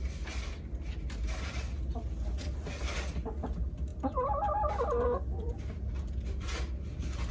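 Backyard hens clucking softly inside their coop, with one longer, clearer call about halfway through.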